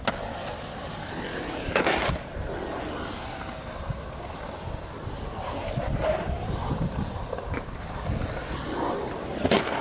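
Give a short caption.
Skateboard wheels rolling and carving around a concrete bowl, the wheel roar swelling and fading as the rider passes, with three loud sharp clacks of the board.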